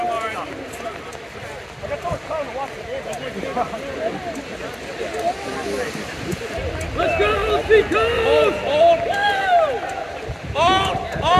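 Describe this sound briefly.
Rugby players' distant, indistinct shouts and calls across the pitch.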